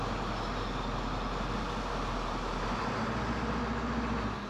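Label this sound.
diesel engine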